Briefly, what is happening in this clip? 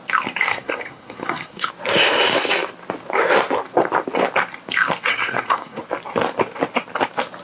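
Close-miked eating of creamy fettuccine pasta with shrimp.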